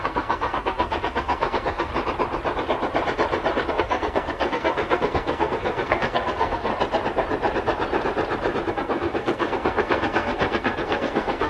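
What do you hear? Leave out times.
LMS Stanier Black 5 4-6-0 steam locomotive running at speed with its train, a rapid even beat of exhaust growing steadily louder as it approaches.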